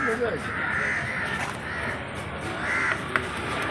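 Crows cawing repeatedly, with a couple of sharp knocks of a cleaver striking a wooden chopping block.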